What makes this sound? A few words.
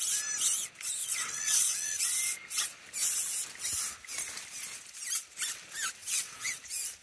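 animal calls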